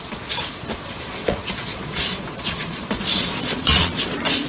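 Soft, scratchy rustling of chicken strips being tossed and pressed by hand in seasoned flour in a stainless steel bowl, dredging them to build up a crumbly coating. One sharp knock just before four seconds in.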